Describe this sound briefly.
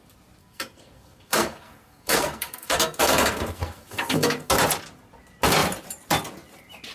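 Thin sheet-metal casing of an old water boiler being prised and scraped off with a blade: irregular bursts of metallic clanking, scraping and rattling, with short pauses between them.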